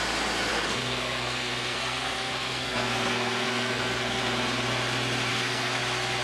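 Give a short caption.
Fire truck engine running steadily under a loud, even rushing noise.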